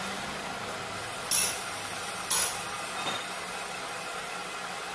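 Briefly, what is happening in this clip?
Metal lathe running steadily, spinning a motorcycle cylinder head on its faceplate while the combustion chamber dome is machined.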